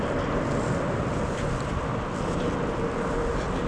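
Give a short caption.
Steady low background rumble and hiss with a faint steady hum.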